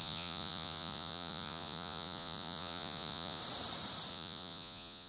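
Chorus of 17-year periodical cicadas, a steady high-pitched drone that fades out near the end.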